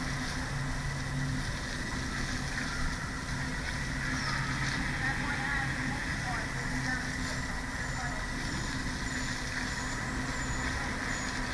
Soundscapes > Nature
Dendrophone is a site-specific sound installation by Peter Batchelor located in Alice Holt Forest, Surrey, UK, that transforms local environmental data into immersive sound textures. These recordings are made directly from the installation’s multichannel output and capture both its generative soundscape and the ambient natural environment. The sounds respond in real-time to three key ecological variables: • Humidity – represented sonically by dry, crackling textures or damp, flowing ones depending on forest moisture levels. • Sunlight energy – conveyed through shifting hissing sounds, juddery when photosynthetic activity is high, smoother when it's low. • Carbon dioxide levels – expressed through breathing-like sounds: long and steady when uptake is high, shorter and erratic when it's reduced. The installation runs on a DIY multichannel system based on Raspberry Pi Zero microcomputers and low-energy amplifiers.
alice-holt-forest, artistic-intervention, data-to-sound, Dendrophone, field-recording, modified-soundscape, natural-soundscape, nature, phenological-recording, raspberry-pi, sound-installation, soundscape, weather-data